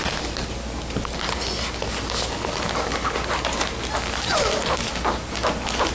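Puppies play-fighting: scuffling and many small clicks of paws and claws, with one short puppy yip about four and a half seconds in.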